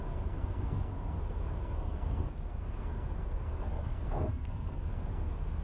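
Steady road and engine rumble of a car at highway speed, heard inside the cabin.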